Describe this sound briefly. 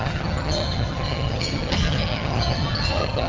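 Indoor basketball game in a gym: the ball dribbling and sneakers squeaking on the hardwood over steady crowd chatter in a large, echoing hall.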